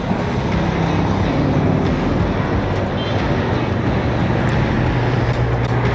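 Steady road traffic noise, with vehicle engines running.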